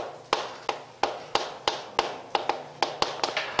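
Chalk writing on a chalkboard: a quick, irregular series of sharp taps, about three or four a second, each fading out quickly, as a word is written stroke by stroke.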